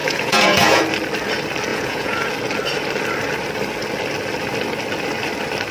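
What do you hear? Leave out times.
Rice boiling in water in an aluminium pot: a steady bubbling hiss.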